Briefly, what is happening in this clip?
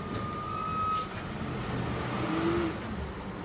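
Diesel engine of an automated side-loading garbage truck running steadily while its hydraulic arm grips a wheeled garbage cart, lifts it and tips it into the hopper.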